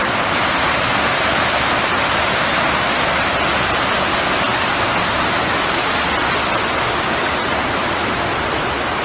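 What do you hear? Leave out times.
Small rocky burn rushing over stones and boulders: a steady, even rush of white water.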